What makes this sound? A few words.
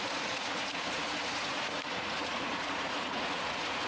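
fountain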